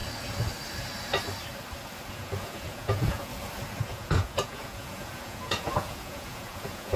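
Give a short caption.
Wooden spatula stirring fried rice in a metal pan, scraping and knocking against the pan, over a faint steady sizzle.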